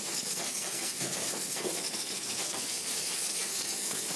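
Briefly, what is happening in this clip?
Loud, steady rush of air through a forced-air heating duct during duct cleaning, with dust and debris blowing through it and a fine, rapid crackle running through the hiss.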